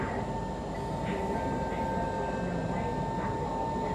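Kawasaki C151 metro train running at a steady speed, heard from inside the car: a continuous rumble with a steady high tone held throughout.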